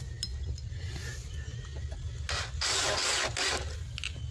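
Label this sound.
cordless drill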